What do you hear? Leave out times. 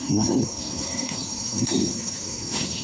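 Insects chirring steadily at a high pitch, quiet overall.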